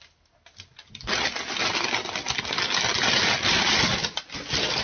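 Brown kraft paper rustling and crinkling as a paperback book is pulled out of its paper wrapping, starting about a second in.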